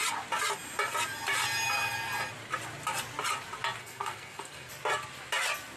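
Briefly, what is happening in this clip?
A metal spatula scraping and knocking against a metal mixing bowl as minced fish filling is scraped out into a frying pan: repeated sharp clinks.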